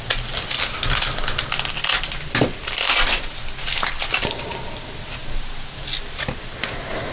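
A Topps Series 1 baseball card pack being torn open, its wrapper crinkling, with the cards rustling as they are handled: several short rustles, the loudest about three seconds in.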